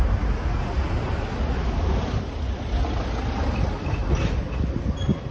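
Wind buffeting the microphone in a low, fluttering rumble, over general street noise.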